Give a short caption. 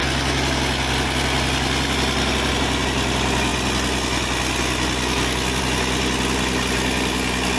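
Caterpillar D6D bulldozer's six-cylinder diesel engine running steadily under load as the dozer pushes wet clay.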